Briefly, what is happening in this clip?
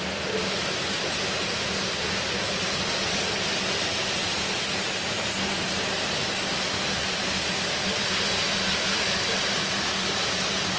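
Loaded railroad tank cars of a freight train rolling past close by: a loud, steady rumble and hiss of steel wheels on rail.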